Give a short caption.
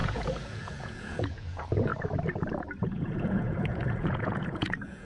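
Underwater sound around a cave diver with camera: bubbling and gurgling of exhaled air over a low rumble, with many short knocks and clicks from gear and movement.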